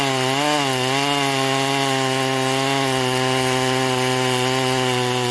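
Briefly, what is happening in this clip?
G466 two-stroke chainsaw at full throttle cutting through a big log, its pitch dipping under load a few times and picking up again.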